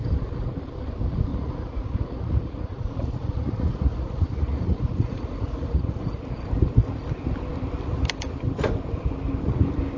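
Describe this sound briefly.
Riding noise from an electric bike: wind rumbling on the microphone and tyres rolling on asphalt, with a steady motor hum underneath.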